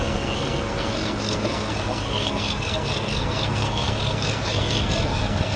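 Seabirds calling in rapid, shrill cries, yelling at each other, starting about a second in, over the steady low hum of a passing center-console boat's outboard motor and the wash of water and wind.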